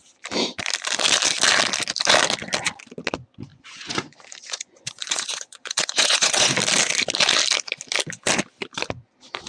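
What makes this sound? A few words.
foil wrapper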